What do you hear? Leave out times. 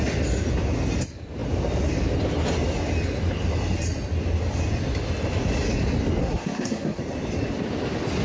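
Norfolk Southern double-stack intermodal freight train rolling past: a steady rumble of steel wheels on the rails, with repeated clicks as the cars' wheel trucks cross rail joints.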